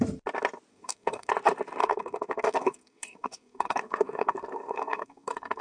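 Small screws being worked out of the floppy disk drive's metal chassis to free its bottom cover: scratchy clicking and scraping of tool and metal in three bursts with short gaps.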